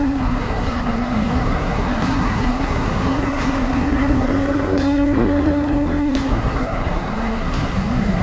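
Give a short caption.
Motorcycle engine under way: the pitch sinks.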